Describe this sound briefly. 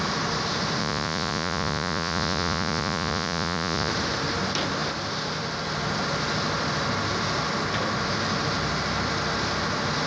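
Boat engine running steadily under a dense rush of wind and water.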